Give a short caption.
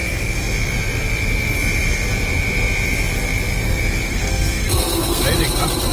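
Bandsaw with a narrow 1/8-inch blade cutting a block of wood.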